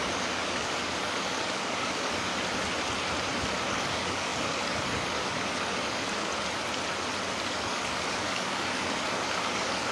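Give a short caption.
Rain falling steadily, an even, unbroken hiss of drops.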